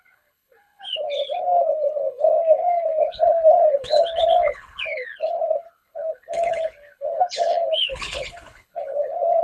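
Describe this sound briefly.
Spotted doves cooing almost without pause, several birds overlapping in a rapid pulsing run that breaks off briefly a few times. Thin, falling high chirps run over it, and there are a few sharp knocks.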